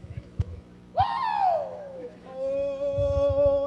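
A man's wordless voice acting out a smoker: a loud falling cry about a second in, then a steady hummed note held for over a second near the end.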